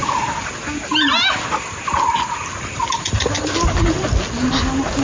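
Birds calling in short repeated chirping phrases, with one louder call about half a second in and a few light clicks around two and a half seconds in.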